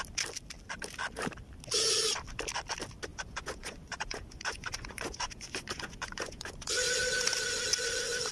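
Small electric gear motors of a cardboard RC forklift working, with irregular rapid clicking and ticking. A brief motor whine comes about one and a half seconds in, then two steady whines of about a second and a half each near the end as the forklift sets its cardboard container down on the wagon.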